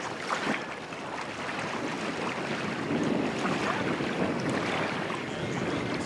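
Gusty wind rushing over the microphone, a loud, uneven noise that swells and dips without any clear pitch.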